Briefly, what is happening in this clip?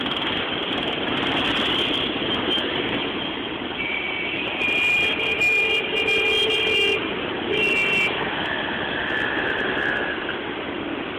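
Busy city road traffic, a steady rumble of engines and tyres.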